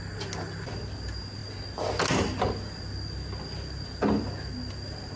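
Two sharp knocks about two seconds apart, the first louder with a short ringing tail, and a few light clicks around them, over a steady low hum.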